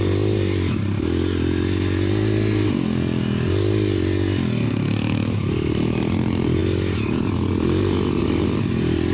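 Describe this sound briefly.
YCF pit bike's single-cylinder four-stroke engine running at low trail speed, its pitch rising and falling repeatedly as the throttle is opened and closed, with chassis rattle.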